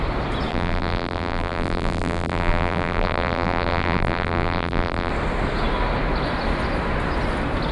Munich International Airport, Germany - In the Square
In the Square, Birdsong